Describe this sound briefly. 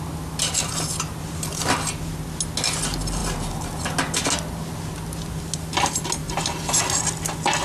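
Metal tongs setting lumps of burning charcoal onto the aluminium lid of a mess tin to add top heat, making irregular clusters of clinks, taps and short scrapes. A low steady hum runs underneath.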